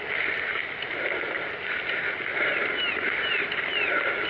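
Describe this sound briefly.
Mountain bike rolling along a gravel and dirt trail: steady tyre and riding noise with frequent sharp rattles and knocks as the bike goes over bumps.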